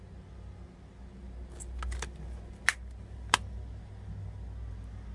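Plastic Blu-ray case being handled and snapped shut: a few light clicks about two seconds in, then two sharp clicks about half a second apart, over a low steady hum.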